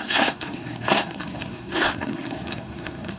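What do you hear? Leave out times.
A person eating instant ramen noodles from a hot pot: chewing, with several short noisy slurps spaced through.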